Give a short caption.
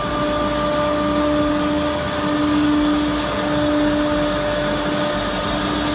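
Spindle of a SEMAC SM-1325R1B CNC router running as its bit routes grooves into a melamine-faced panel: a steady machine tone over a hiss of cutting.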